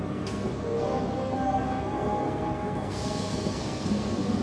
General atmosphere Gare Du Nord, Paris.